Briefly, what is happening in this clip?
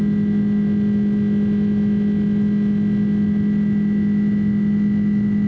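Boeing 767-300 cabin heard from a window seat by the wing: the turbofan engines drone steadily at climb power just after takeoff, with a strong low hum and a faint high whine over the rushing noise.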